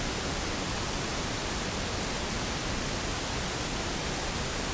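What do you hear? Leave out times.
Loud, steady, unchanging hiss spread evenly from deep to high pitches, with no other sound breaking through.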